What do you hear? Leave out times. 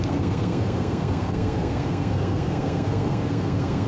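Steady low background rumble of room noise.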